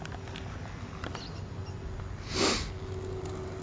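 A single short sniff about two-thirds of the way through, close to the microphone, over a faint steady hum and a few light ticks.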